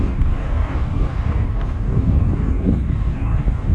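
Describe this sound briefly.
Wind buffeting the microphone of a camera riding on a mountain bike, over a steady low rumble from the bike rolling along a dirt singletrack.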